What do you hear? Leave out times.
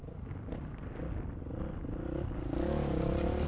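An engine running steadily.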